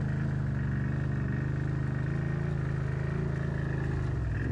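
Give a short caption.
Off-road vehicle engine idling with a fast, even pulse.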